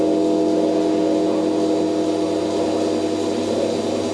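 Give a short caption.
A small robot's motor whirring steadily as it travels along its rail, made of several steady tones over a low hum.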